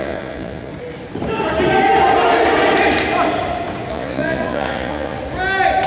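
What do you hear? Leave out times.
Players' voices calling out across a large indoor sports hall.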